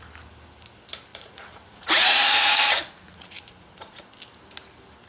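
Cordless drill/driver backing out a small 4 mm screw: one run of about a second, about one and a half seconds in, the motor spinning up quickly to a steady whine. Small clicks of the bit and screw come before and after it.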